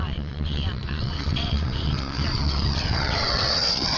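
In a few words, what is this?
RC jet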